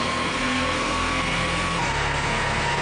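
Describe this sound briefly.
Water tanker truck's diesel engine running.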